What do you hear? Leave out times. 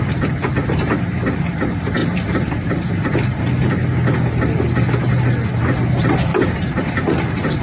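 Light rain pattering.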